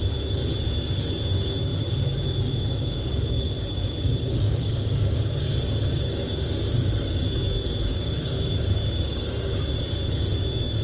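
F/A-18's twin jet engines running steadily, heard from inside the cockpit while the jet taxis on the carrier deck: a steady high whine over a low rumble.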